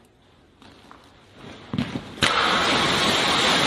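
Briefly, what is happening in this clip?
An explosion.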